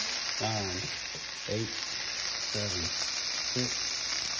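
A strip of raw bonita searing in hot oil in a frying pan: a steady, hissing sizzle.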